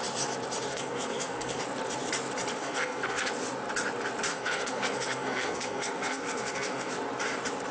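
A pen writing in quick, short scratchy strokes, several a second, over a faint steady room hiss.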